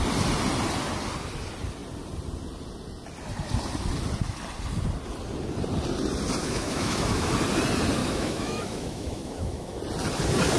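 Very small ocean waves breaking and washing up onto a sandy beach, the surf swelling and ebbing in slow surges, loudest near the end.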